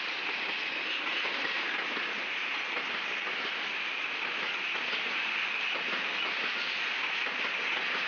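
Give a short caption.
Freight train of tank wagons rolling past behind an ET22 electric locomotive.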